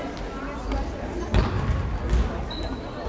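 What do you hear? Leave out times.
Indoor football being played on a hard sports-hall floor: the ball is kicked and bounces.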